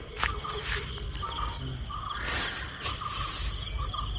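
Birds chirping in short repeated notes, with a steady high-pitched whine that stops about three seconds in, over a low background rumble.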